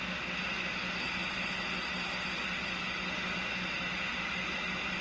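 Tool and cutter grinder and shop vacuum running steadily while a carbide lathe tool is hand-ground against a 180-grit diamond wheel to form its nose radius. An even hiss and hum with no breaks.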